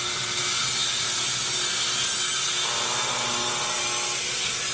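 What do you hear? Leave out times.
Festool TS75 plunge-cut track saw ripping through a heart pine plank just over two inches thick, with a shop vacuum running on its dust port.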